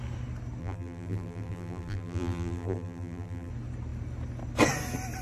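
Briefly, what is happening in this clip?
Dog chewing pieces of desalted gompi (Ecklonia kelp), heard as faint scattered clicks over a steady low hum.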